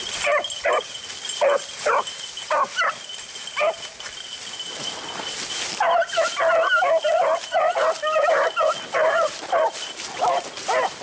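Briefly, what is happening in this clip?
Pack of beagles baying as they run a rabbit, several hounds crying at once.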